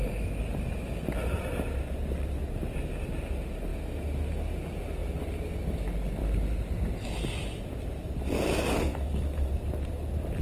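Steady low rumble of wind buffeting the camera microphone outdoors in winter. A brief rush of noise comes about eight and a half seconds in, and a much louder burst near the end.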